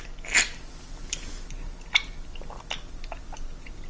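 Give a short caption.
Close-miked mouth sounds of a person eating: wet chewing and lip smacks.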